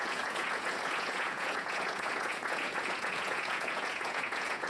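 Audience applauding: many people clapping hands together in a steady, dense patter.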